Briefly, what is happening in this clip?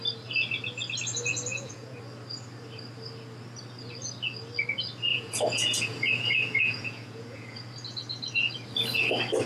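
Woodland birds chirping in short repeated calls.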